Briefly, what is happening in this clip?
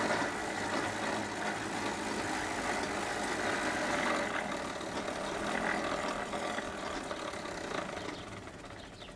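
Pedal-powered bicycle blender running steadily: the rear wheel's friction drive spins the blender blade through fruit in the jug to make a smoothie.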